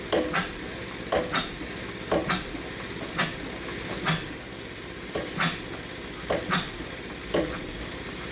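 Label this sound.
stationary engine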